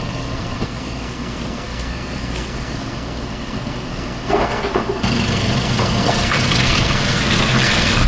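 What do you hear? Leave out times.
Light rubbing and tapping as dough is rolled and set down on a metal baking tray, over a steady shop hum.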